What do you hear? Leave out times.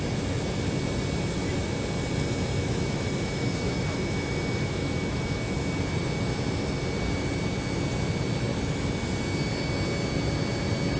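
Steady cabin noise of an Embraer 190 in flight: the drone of its GE CF34-10E turbofan engines and the airflow, heaviest in the low end, with a few faint steady tones above it.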